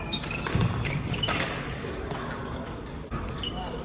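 Doubles badminton rally: rackets hitting the shuttlecock with sharp clicks several times, with footfalls and brief shoe squeaks on the court.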